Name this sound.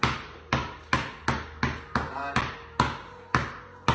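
basketball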